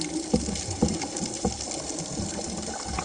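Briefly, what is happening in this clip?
Underwater sound picked up by a submerged camera: a steady muffled rush of water with many scattered clicks and crackles.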